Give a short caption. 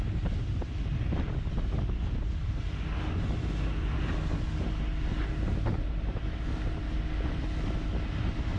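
Mariner outboard motor running steadily at speed, its hum under heavy wind buffeting on the microphone and the rush of water and spray from the boat's wake.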